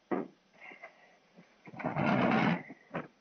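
A wooden chair pulled out from a table and sat in: a knock, then about a second of the chair legs scraping, then a short click.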